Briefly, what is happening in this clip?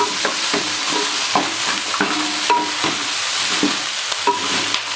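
Beef chunks and sliced onions sizzling in an aluminium pot, frying in their own juices without oil or water. A wooden spoon stirs them, with frequent short knocks and scrapes against the pot.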